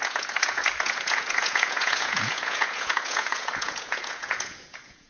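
Audience applauding, rising quickly and dying away about four and a half seconds in.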